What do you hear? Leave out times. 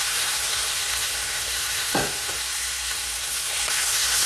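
Cubed raw chicken breast sizzling as it hits a hot nonstick frying pan: a steady frying hiss, with a few light clicks as the pieces are stirred with a spatula.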